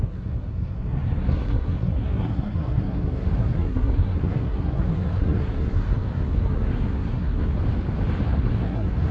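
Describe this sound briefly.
Wind buffeting the microphone of a camera on a moving bicycle, a steady low rumble.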